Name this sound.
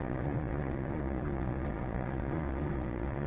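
diesel engine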